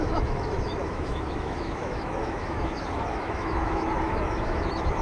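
Distant jet-engine rumble of a Boeing 787 rolling out on the runway just after landing, swelling slightly in the second half. Many short, high chirps sound over it.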